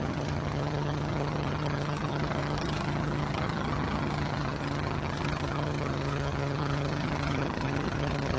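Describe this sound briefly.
Fire-and-rescue helicopter hovering close overhead during a winch rescue: steady, loud rotor and turbine noise with a low, even beat of the blades.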